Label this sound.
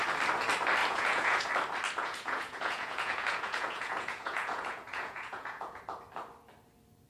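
applause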